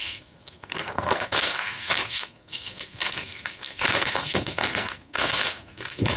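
Sheets of chart paper being handled on a clipboard: lifted, moved and laid down, rustling and crinkling in irregular bursts, loudest about three and a half seconds in.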